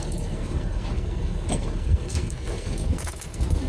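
Steel chain clinking and rattling as it is handled and looped around a shrub's root ball to pull the shrub out. There are a few scattered sharp clinks, with the loudest cluster a little after three seconds.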